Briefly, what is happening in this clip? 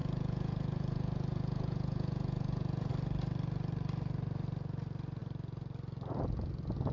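Motorbike engine running steadily on the move, an even drone.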